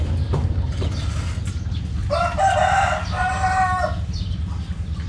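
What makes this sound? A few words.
rooster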